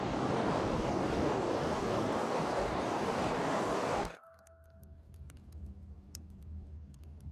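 Air rushing loudly over a 3D-printed GoPro rocket cam as it flies and falls, a steady rush that swells slightly, cut off about three and a half seconds in by a sharp impact with a brief ring as the rocket hits the ground. After landing, a low hum with scattered light ticks.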